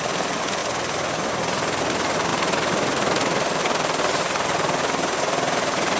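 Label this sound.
tiltrotor aircraft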